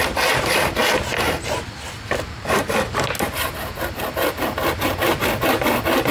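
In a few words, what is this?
hand saw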